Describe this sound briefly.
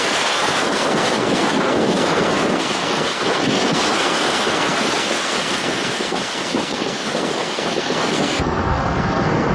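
Steady loud rush of big-water river rapids, heard from inside the whitewater.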